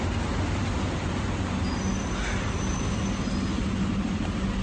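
City street traffic noise: a steady rumble of passing vehicles, with a steady engine hum coming in about one and a half seconds in.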